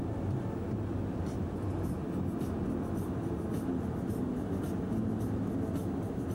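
Steady road and engine rumble of a moving car, heard from inside the car at highway speed.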